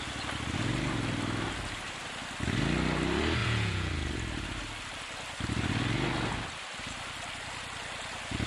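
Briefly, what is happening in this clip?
Honda NC750X parallel-twin engine revved in about a dozen short bursts, its pitch rising and falling with each blip, over the steady rush of a shallow stream.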